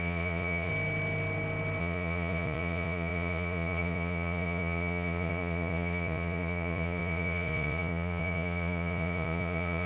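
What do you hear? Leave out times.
Mi-2 helicopter in level flight, heard from inside the passenger cabin: its twin turboshaft engines and rotors running steadily, a loud constant drone under a steady high whine.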